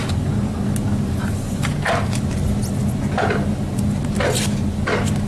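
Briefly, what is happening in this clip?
Trading cards and pack wrappers being handled on a table.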